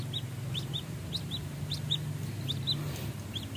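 A wet, worn-out duckling peeping over and over: short high peeps, often in pairs, about three a second. A low thump comes near the end.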